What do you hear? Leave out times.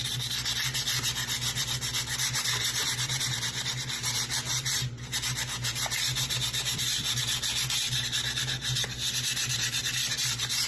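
Very fine sandpaper rubbed by hand in quick back-and-forth strokes over a painted wooden tray, lightly distressing the stenciled paint lettering.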